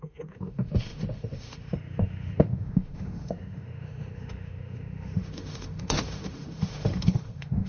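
Scattered crackles, rustles and knocks from dry leaf litter, twigs and gear as an airsoft player shifts while crouched in undergrowth, over a steady low rumble of handling or wind noise on the microphone.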